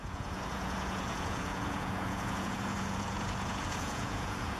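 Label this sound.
traffic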